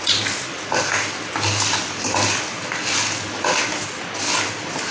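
Raw potato slices being tossed by hand in a ceramic bowl to mix in salt. The slices shuffle softly, with irregular sharp clicks as they knock against each other and the bowl.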